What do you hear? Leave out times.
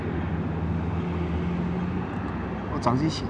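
Steady city traffic noise.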